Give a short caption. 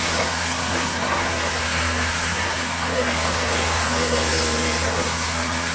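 Komatsu PC200 long-reach excavator's diesel engine running steadily with a low hum and a faint held tone.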